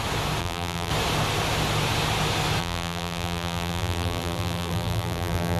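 Dump truck's diesel engine running at a steady speed while the wagon box is raised to unload, under a steady rushing hiss.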